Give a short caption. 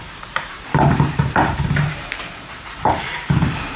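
Hands smoothing and pressing a sheet of marshmallow fondant down over a cake on a glass plate: soft rubbing and handling noises with scattered light knocks.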